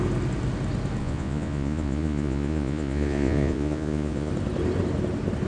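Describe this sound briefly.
Sports car engines driving slowly past one after another.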